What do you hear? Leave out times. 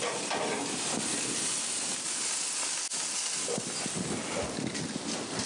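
Grilled lamb leg sizzling and hissing steadily on hot gas-grill grates as the meat is lifted off, with a few short clicks of metal tongs against the grate.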